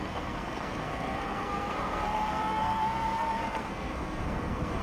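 Electric folding bike riding along a street: a steady rush of road and wind noise, with a faint whine rising slightly in pitch from about one to four seconds in as the motor picks up speed.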